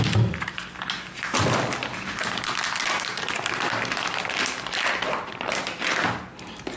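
Plastic pouch of pickled mustard greens crinkling and rustling in quick, irregular crackles as it is slit open with a cleaver and squeezed out by hand. A few knocks of the cleaver on the wooden chopping block come near the start.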